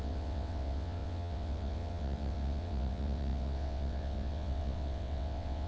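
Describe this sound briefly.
Steady, loud drone of the aircraft's engine, heard from inside the cabin, with a deep low hum and several steady tones above it.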